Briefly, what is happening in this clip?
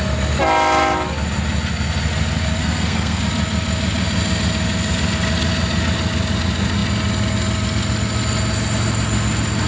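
Several Union Pacific diesel-electric freight locomotives passing at close range, their engines a steady deep rumble.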